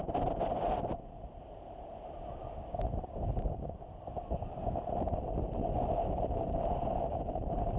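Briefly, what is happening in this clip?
Airflow of a paraglider flight buffeting the camera's microphone: a loud, steady rushing rumble.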